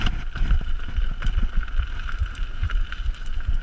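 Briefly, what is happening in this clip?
Mountain bike riding down a dirt forest trail: tyre and suspension rumble with scattered knocks and rattles from roots and rocks, and wind on the microphone. A steady high-pitched buzz runs under it throughout.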